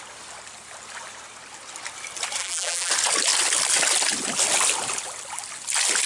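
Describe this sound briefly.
A small trout stream trickling.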